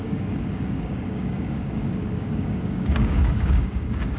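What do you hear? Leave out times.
Cabin noise of a Boeing 737-900ER on final approach: the steady roar of its CFM56 turbofan engines and airflow, with a faint high whine.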